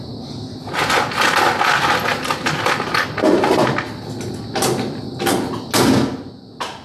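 Irregular knocks, taps and clatter from handling and fitting ceiling boards, with a single loud knock about five and a half seconds in.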